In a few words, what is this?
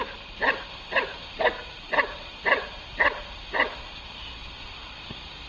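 dog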